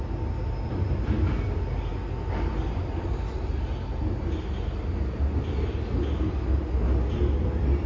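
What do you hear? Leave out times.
MTR M-Train electric multiple unit running, heard from inside the carriage: a steady low rumble of wheels and running gear.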